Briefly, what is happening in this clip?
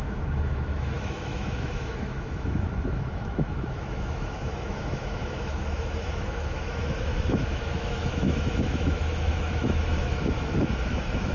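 Car driving along a road, heard from inside the cabin: a steady low rumble of engine and tyres, with scattered light knocks and thumps.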